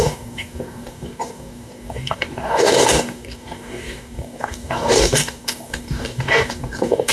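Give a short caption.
Wet bites and slurps of ripe yellow honeydew melon eaten from the rind.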